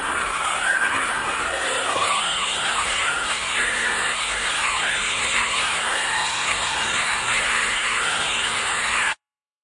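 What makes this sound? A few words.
bird flock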